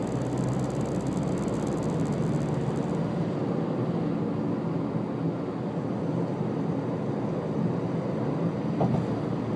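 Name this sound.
car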